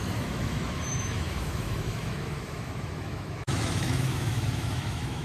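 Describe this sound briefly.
Busy town street ambience: motor scooter and traffic noise passing, with voices in the background.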